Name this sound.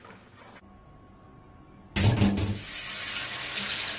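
water tap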